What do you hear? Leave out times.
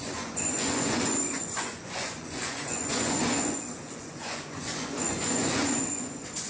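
Pipe bending machine working a steel tube around its round die.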